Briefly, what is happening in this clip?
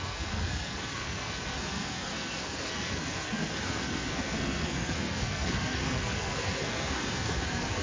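Heavy rain and floodwater rushing through a street: a steady dense noise with a deep low rumble underneath.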